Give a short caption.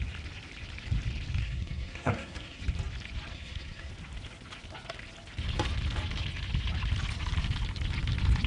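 Quail deep-frying in hot oil in a kadai: a steady sizzle.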